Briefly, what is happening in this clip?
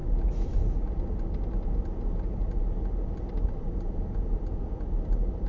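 Steady low rumble of a Mercedes-Benz 4x4 heard from inside the cabin as it drives slowly over broken concrete, with scattered faint ticks.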